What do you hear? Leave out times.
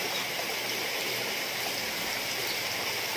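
Floodwater rushing through a flooded street, a steady loud rush of water.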